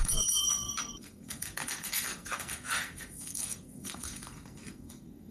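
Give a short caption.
Knife slicing a raw sweet potato over a glass blender jar, the slices dropping into the jar.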